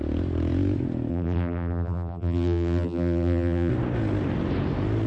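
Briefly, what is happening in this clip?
Dirt bike engine being ridden hard, its pitch climbing and falling with the throttle.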